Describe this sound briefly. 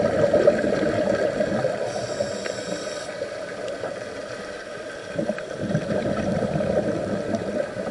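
Scuba breathing heard underwater through the camera housing.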